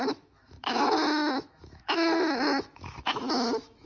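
An English bulldog vocalizing in four short pitched calls, each about half a second long and about a second apart.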